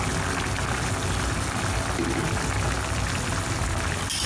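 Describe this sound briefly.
Fish-head and vegetable broth bubbling and hissing in a nonstick pan.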